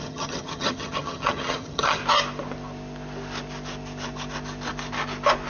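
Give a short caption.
Kitchen knife cutting through pomelo pith and between the segment membranes, making short irregular scraping strokes in a few bunches, with occasional light contact on the cutting board. A steady low hum runs underneath.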